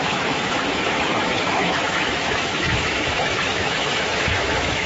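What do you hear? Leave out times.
Water running and trickling in a canal lock as it empties.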